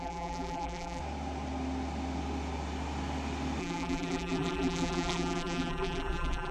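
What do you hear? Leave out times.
Loaded diesel dump truck's engine labouring up a steep climb, a steady low drone that grows louder as the truck comes up and passes close by.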